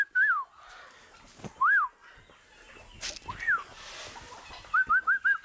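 A person whistling short, quick notes: a fast run of several at the start, single up-and-down whistles at about one and a half and three and a half seconds in, and another fast run near the end. A sharp click sounds between the single whistles.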